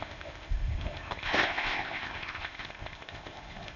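Water splashing at the side of a small boat as a hooked fish thrashes at the surface and is grabbed by hand, with the biggest splash about one and a half seconds in.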